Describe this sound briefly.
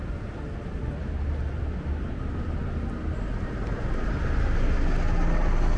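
City road traffic with a steady low rumble.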